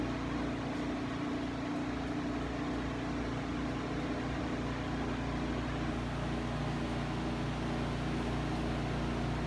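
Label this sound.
machine hum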